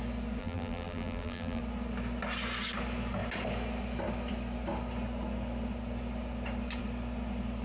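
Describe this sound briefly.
Metal spoon scraping and smoothing thick mashed sweet potato filling in a foil pie tin.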